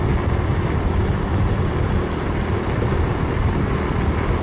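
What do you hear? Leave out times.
Steady road noise of a moving vehicle, heaviest in the low end and unbroken throughout.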